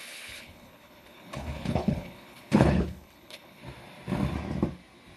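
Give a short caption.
Vacuum cleaner running with a steady rushing hiss, broken by about fifteen loud, short bursts at irregular intervals as the nozzle sucks up scraps of popped rubber balloons.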